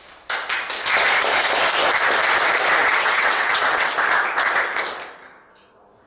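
Audience applause, starting abruptly about half a second in, holding for several seconds, then fading away.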